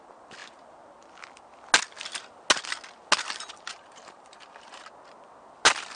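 Sneaker stomping on a red Ferrari model toy car on gravel: sharp cracks of the model's body breaking apart, with smaller clicks and gravel crunching underfoot. Three loud cracks come in quick succession a little under halfway in, and another near the end.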